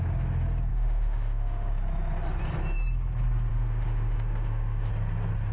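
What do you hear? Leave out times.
Peterbilt semi-truck's diesel engine running under light throttle, heard from inside the cab as the truck creeps along, its pitch shifting a couple of times.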